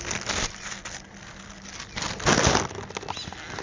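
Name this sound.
plastic bag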